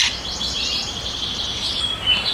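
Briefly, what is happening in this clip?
Woodpecker calling.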